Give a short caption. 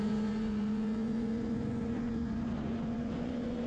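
Honda CB650R's inline-four engine through an Akrapovic exhaust, pulling at steady, fairly high revs, over a steady rush of wind.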